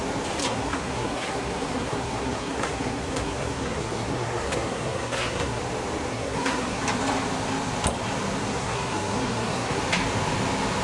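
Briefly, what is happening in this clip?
Steady whirring hum of kitchen ventilation machinery, with scattered light clicks and knocks of kitchen utensils.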